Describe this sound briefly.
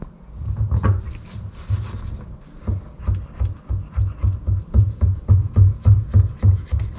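A round metal cake pan full of liquid jelly being jiggled and knocked against the countertop.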